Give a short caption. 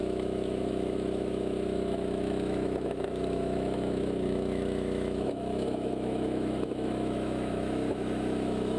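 Small gasoline engine of a 20-ton horizontal log splitter running steadily while the splitter pushes a log through its wedge, the engine note shifting slightly now and then as it works.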